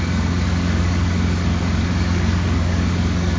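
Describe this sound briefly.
Robinson R22 helicopter in cruise, heard from inside the cabin: a loud, steady low drone from the engine and rotors that holds the same pitch throughout.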